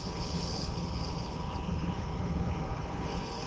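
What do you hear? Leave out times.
Electric hair clipper with a comb guard attachment buzzing steadily as it is run up through the hair at the side of the head, with a few brief hissing swells.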